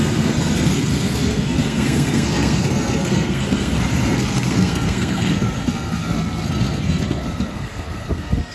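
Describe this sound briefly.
Taiwan Railway EMU900 electric commuter train running into the station and past close by, with a loud steady rumble of wheels on rail. Several faint whines fall in pitch as it slows to stop.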